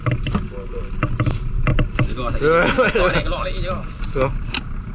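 Crab lift net being handled aboard a small boat at night: a run of sharp knocks and clatter over a low steady rumble, with a voice calling out briefly about halfway through.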